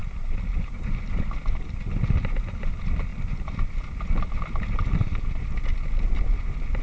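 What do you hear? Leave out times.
Mountain bike rolling fast over a rough dirt track, a steady rumble from the tyres and frame.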